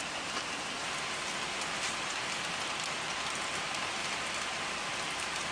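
Steady rain falling, an even hiss with scattered drops ticking.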